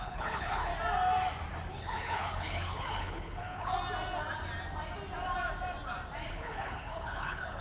Control Yuan, Taipei - labor protests
labor protests, Sony PCM D50 + Soundman OKM II
中正區 (Zhongzheng), 台北市 (Taipei City), 中華民國, May 2012